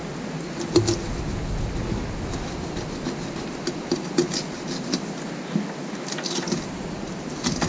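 Knife and whole tautog being handled on a wooden cutting board: scattered light taps, clicks and scrapes over a low steady hum.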